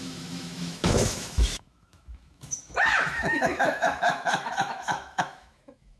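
A loud rustling thump, then, after a short pause, an animal making a quick series of short whining cries for about two and a half seconds.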